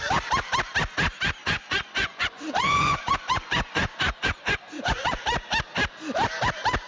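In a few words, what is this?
laughter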